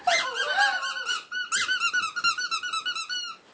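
Rubber squeaky dog toy squeaked rapidly over and over, about six or seven squeaks a second. There is a short break about one and a half seconds in, and the squeaking stops shortly before the end.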